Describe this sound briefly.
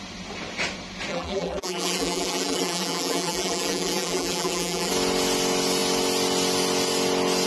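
Gravity-feed spray gun spraying paint.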